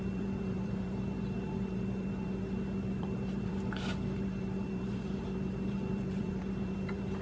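A steady low hum with a faint thin high tone above it, and a brief soft rustle about halfway through.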